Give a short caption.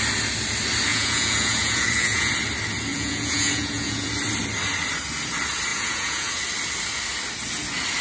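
CNC plasma cutter torch cutting sheet steel: the plasma arc and its air make a loud steady hiss.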